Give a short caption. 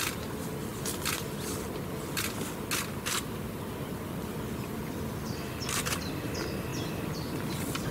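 Camera shutters clicking in scattered single and paired clicks from several photographers, over a faint quiet outdoor background.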